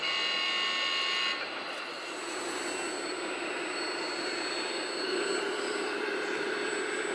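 Steady whine of radio-controlled construction models' small electric motors and hydraulic pump, over a constant noisy background. A louder steady tone with several pitches sounds for about a second and a half just after the start, and a thin high whine sets in about one and a half seconds in.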